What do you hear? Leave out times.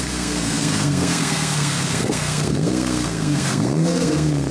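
Audi TT Mk2 exhaust, its muffler deleted and replaced by a 12-inch glasspack resonator in 2.5-inch pipe, as the engine is free-revved while parked.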